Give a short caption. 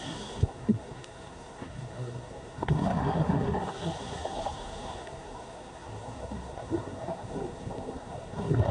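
Scuba diver breathing through a regulator underwater.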